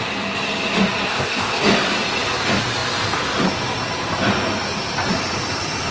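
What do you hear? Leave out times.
LBSCR H2 class Atlantic steam locomotive 32424 'Beachy Head', a new-build replica, working a train past.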